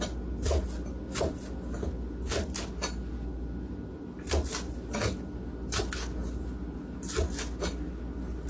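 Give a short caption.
Chef's knife chopping green onions on a plastic cutting board.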